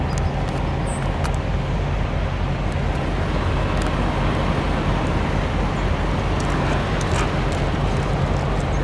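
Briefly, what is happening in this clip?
Steady low drone of vehicle engines, with scattered faint clicks and ticks.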